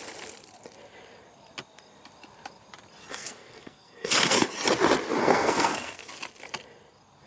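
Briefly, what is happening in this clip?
Shredded lump charcoal being scooped up and poured into a compost tumbler's bin.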